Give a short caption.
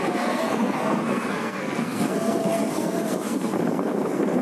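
Steady rushing noise of strong wind on the microphone, mixed with the hum of traffic on a nearby main road.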